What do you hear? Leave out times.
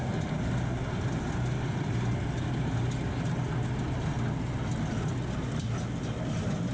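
Tractor engine running steadily while pulling a New Holland small square baler through hay windrows, the engine's low hum mixed with the baler's machinery noise.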